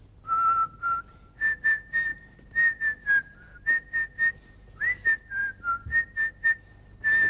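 A person whistling a short tune in quick, clipped notes, mostly repeating one high note with a few lower ones.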